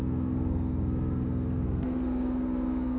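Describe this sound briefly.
Fishing boat's engine running steadily, a loud, even drone at a constant pitch.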